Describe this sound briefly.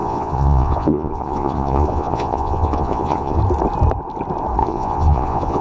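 Underwater sound picked up by a submerged camera: a steady muffled rush with a constant hum and low thumping surges of water movement.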